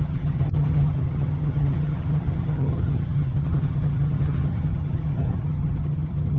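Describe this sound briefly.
Wind buffeting the microphone.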